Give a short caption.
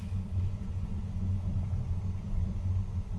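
Low, steady rumble of a car on the move, picked up by a camera mounted on its hood.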